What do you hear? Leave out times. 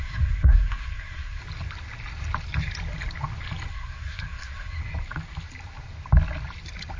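Kayak moving through small waves: water lapping and splashing against the hull over a steady low rumble, with occasional sharp knocks.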